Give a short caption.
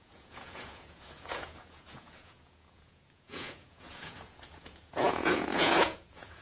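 Handling noises from packaging and a black fabric pouch.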